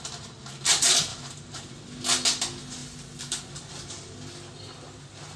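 Cement sacks being handled and shifted on a dusty concrete floor: two short, loud rustling scrapes, about a second in and again about two and a half seconds in, over a steady low hum.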